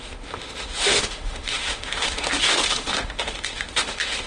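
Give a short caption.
Plastic packaging crinkling and tearing as it is pulled open by hand, in irregular crackles and rips.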